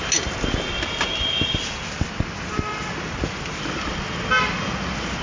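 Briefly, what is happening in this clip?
Street traffic: a steady low rumble of passing vehicles.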